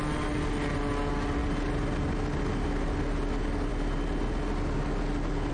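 Quest Kodiak's PT6A turboprop engine and propeller at takeoff power during the takeoff roll: a steady, unchanging drone with a constant tone.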